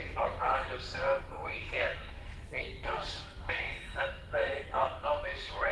Jacksons Ln, Scarborough, UK - goldcup 2022 ... pre-race ... newcomers laps ...
the steve hensaw gold cup 2022 ... pre race ... newcomers laps ... dpa 4060s on t-bar on tripod to zoom f6 ...